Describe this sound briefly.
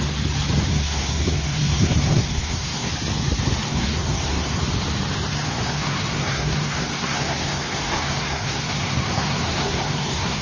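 Fountain jets splashing into a basin: an even rushing of water, with a steady low hum underneath.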